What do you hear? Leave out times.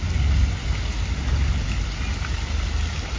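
Steady outdoor ambience: an even rushing hiss over a strong low rumble, with no distinct events.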